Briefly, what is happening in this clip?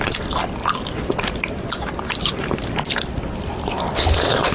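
Close-miked chewing of aged raw yellowtail amberjack sashimi: a steady run of small wet mouth clicks and snaps.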